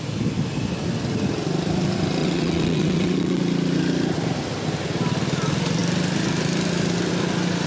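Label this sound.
engine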